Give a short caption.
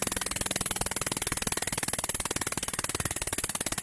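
Novatec D742SB rear freehub ratcheting as the wheel coasts.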